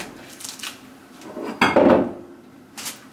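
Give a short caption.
Kitchen knife and sucuk sausage knocking on a cutting board while the sausage casing is peeled off by hand: about six sharp, separate knocks and clacks, with soft handling noise between them.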